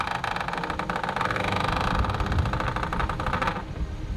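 Electric winch hoisting the mainsail to shake out a reef, its motor running with a fast, even ratcheting click. It cuts off abruptly near the end, leaving wind and water rushing past the boat.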